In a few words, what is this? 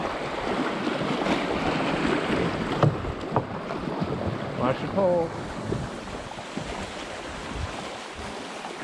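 river rapids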